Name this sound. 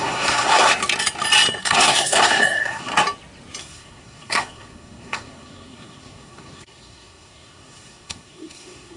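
camp table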